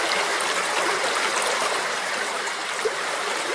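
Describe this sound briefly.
Running stream.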